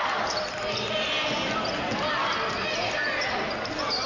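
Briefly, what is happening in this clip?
Basketball game play in a gym: a basketball dribbled on the hardwood floor, over continuous overlapping crowd and player voices that echo in the hall.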